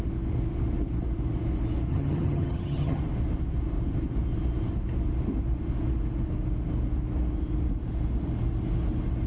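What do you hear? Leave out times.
Running noise inside a moving E5 series Shinkansen car.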